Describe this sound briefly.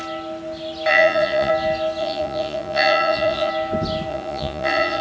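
A bell tolling slowly.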